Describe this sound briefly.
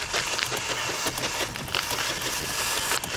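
A layered sound-design mix of recorded clips playing back: train-station ambience under a running stream of typing clicks, with flapping-leaves rustles mixed in, at a steady, even level.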